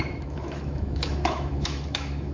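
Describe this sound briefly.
A metal telescopic pole pruner being handled.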